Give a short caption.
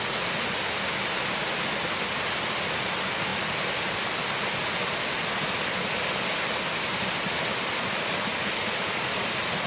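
Steady rush of running stream water.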